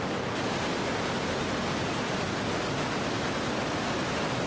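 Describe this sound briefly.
Trümmelbach Falls, a glacier-fed waterfall inside a mountain cave, pouring through a narrow rock chasm as a loud, steady rush of water.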